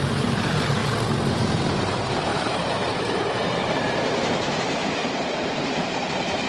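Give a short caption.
An OO gauge model train running past, a steady rumble and clatter of wheels on track.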